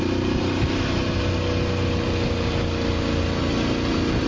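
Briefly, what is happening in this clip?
Motorcycle engine running at road speed under heavy wind noise on the microphone.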